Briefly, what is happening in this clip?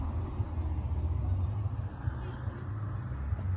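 Wind buffeting the phone's microphone in an uneven low rumble, mixed with road traffic on the bridge.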